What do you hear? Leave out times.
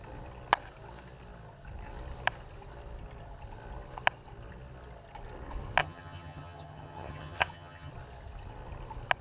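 Pedal kayak moving across calm water: a low steady rumble.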